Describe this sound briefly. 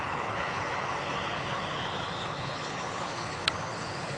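Electric F5B hotliner model aircraft in flight.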